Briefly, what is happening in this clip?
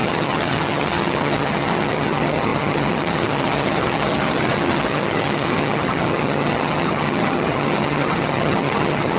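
Fast, high water of the Terek river rushing over rocks and a weir: a steady, loud rush of turbulent water.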